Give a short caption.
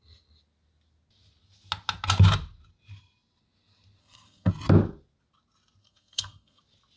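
Scattered clicks, clinks and knocks of the metal parts of a vintage APSCO "Dandy" crank pencil sharpener as it is handled and taken apart by hand.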